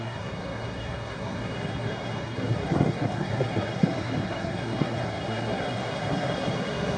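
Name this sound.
tractor engine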